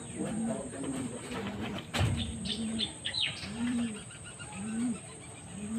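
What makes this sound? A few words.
dove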